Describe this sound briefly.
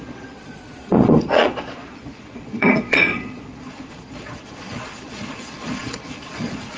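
Earthenware crocks and kitchen utensils being handled: scattered clinks and knocks.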